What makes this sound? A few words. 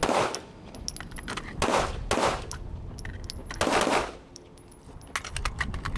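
pistol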